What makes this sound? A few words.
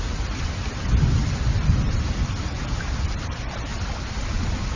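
thunderstorm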